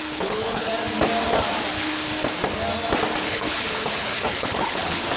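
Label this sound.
fireworks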